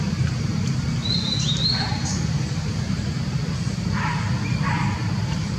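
Outdoor ambience: a steady low rumble, with a short high chirp about a second in and two brief calls about four seconds in.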